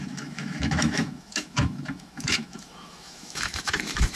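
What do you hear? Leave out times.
Close-up clicks, taps and scrapes of gloved hands handling and fitting together the plastic and diecast metal parts of a 1/18 scale model car, with irregular single clicks and stretches of rapid ticking.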